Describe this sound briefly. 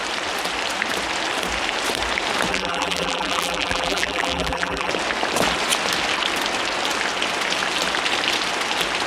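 Steady heavy rain pattering on wet paving and ground, with many separate drops and splashes ticking through it.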